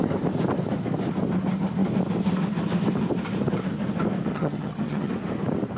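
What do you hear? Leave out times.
Steam-hauled passenger train running past.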